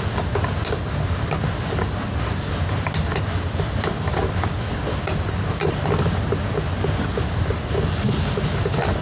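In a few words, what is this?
handling noise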